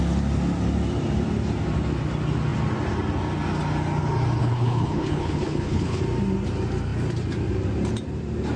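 Motorcycle and scooter engines passing along the road, a steady traffic noise.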